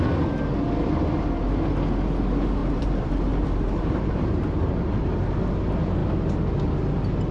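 Fishing boat's inboard engine running under way, a steady low drone with the rush of churned water from the propeller wash.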